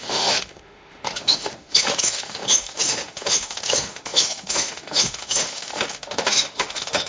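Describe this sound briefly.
Close-miked, exaggerated film Foley of a paper napkin being chewed.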